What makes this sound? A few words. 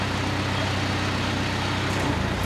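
forklift engine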